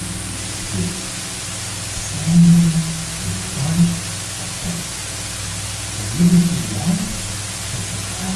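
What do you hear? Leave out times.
A man talking, his voice muffled so that mostly its low pitch comes through.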